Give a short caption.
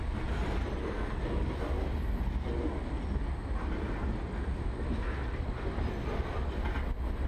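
Freight train of gondola cars rolling past close by: steel wheels rumbling steadily on the rails, with irregular clanks and clatter throughout.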